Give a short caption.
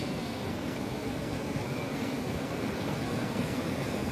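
Muddy floodwater from a rain-swollen hill stream rushing over a washed-out road and rocks: a steady, even rush that grows gradually louder.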